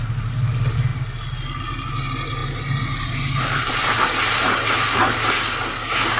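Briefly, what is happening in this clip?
Hot masala hissing and sizzling in a steel kadai as boiled dal goes in.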